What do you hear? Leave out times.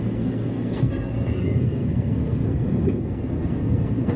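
Seibu Railway commuter train running along the track: a steady rumble of wheels on rails, with a few sharp clicks from rail joints.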